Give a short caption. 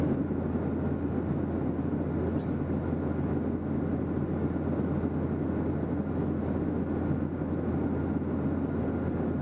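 Steady in-flight cabin noise of a Boeing 737-800: the rush of air over the fuselage and the drone of its CFM56-7B turbofans, heard from a window seat over the wing, with a constant low hum underneath.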